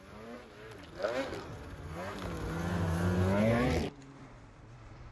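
Polaris Boost turbocharged two-stroke snowmobile revving as it comes down through deep snow, faint at first, then louder with its pitch climbing to a peak about three and a half seconds in before it cuts off suddenly. A low steady engine hum remains after.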